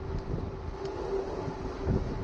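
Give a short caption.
Wind buffeting the microphone as a tandem mountain bike rolls along asphalt.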